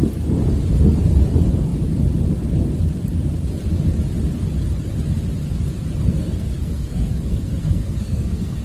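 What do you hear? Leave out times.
Thunder rolling.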